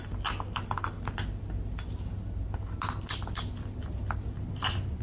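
Metal spoon stirring a wet paste of ground cinnamon and lemon juice in a small glass bowl: irregular gritty scrapes and light clicks of the spoon against the glass, with a short lull near the middle.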